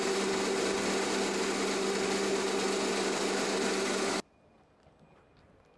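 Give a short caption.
Koei Sangyo 1000-type circular vibrating sieve running under test: a loud, steady buzzing hum with a metallic rattle.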